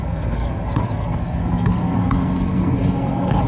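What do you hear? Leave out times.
Basketball bouncing on a concrete court.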